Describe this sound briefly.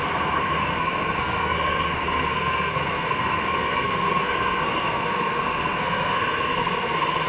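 Airbus A340-300's four CFM56 turbofan engines running at taxi power: a steady jet whine over a rumble, holding an even level throughout.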